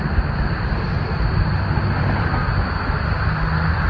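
Steady low rumble with a faint hiss over it, even throughout, with no distinct sounds standing out.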